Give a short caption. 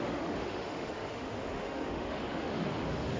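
Whitewater rapids rushing and splashing around an inflatable kayak as it runs through breaking waves, a steady churning roar of water with spray hitting the boat.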